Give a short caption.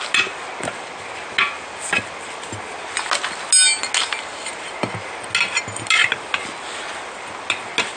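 Steel tyre levers clinking and scraping against an alloy wheel rim while prising a 4WD tyre's bead off, in scattered clicks with a few short rattling runs.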